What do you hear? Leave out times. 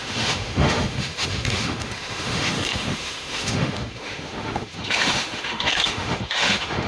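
Spade blade chopping and scraping into dry, hard-packed soil in irregular repeated strikes while a planting hole is dug, with clods breaking loose.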